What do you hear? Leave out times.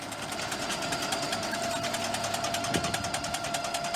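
Mense RP 8L clearing cutter on a Rigitrac SKH95 walking excavator running steadily as it cuts through dense brush, over the excavator's engine.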